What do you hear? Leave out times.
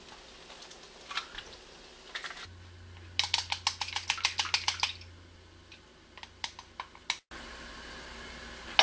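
Two sharp knocks.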